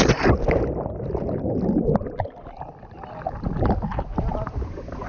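A person plunging off a water slide into lake water: a loud splash at the start, then muffled churning and gurgling as the camera goes under, and water sloshing and bubbling around it on surfacing.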